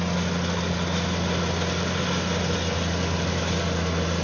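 Rice combine harvester's diesel engine running steadily as it cuts paddy: a constant low drone that does not change in pitch or loudness.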